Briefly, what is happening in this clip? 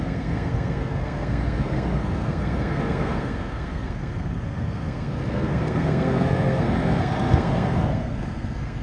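Ford Endeavour's diesel engine revving in repeated rising and falling surges as it tries to drive out of soft sand on a dune slope: the SUV is bogged, its front wheels dug in.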